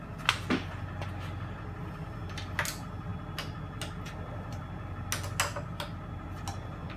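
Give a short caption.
Steady low workshop hum with a scattering of light clicks and knocks, about a dozen, from tools and parts being handled at a milling machine.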